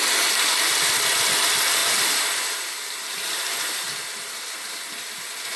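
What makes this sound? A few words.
water tap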